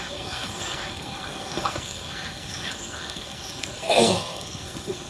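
Frogs calling faintly in a scattered chorus. About three and a half seconds in, one louder call falls quickly in pitch.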